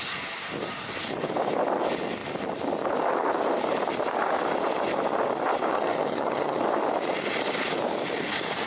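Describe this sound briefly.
Cessna Citation Sovereign business jet taxiing at low power, its twin Pratt & Whitney Canada PW306C turbofans giving a steady high-pitched whine over a duller rush.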